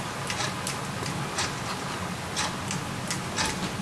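Paintbrush being tapped to flick splatters of pearl watercolour onto a card: a run of light, irregular ticks, about two or three a second.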